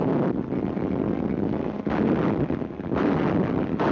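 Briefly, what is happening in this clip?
Loud, continuous rumble of heavy naval gunfire and explosions mixed with wind, swelling and dipping in waves.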